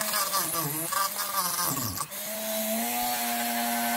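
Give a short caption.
Handheld rotary tool with a cut-off disc running with a steady high whine. Its pitch sags briefly several times as the disc bites into the fibreboard hull wall.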